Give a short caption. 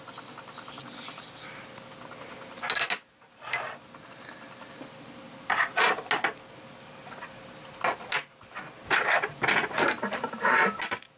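Bone handle scales and a metal knife blank handled on a tabletop.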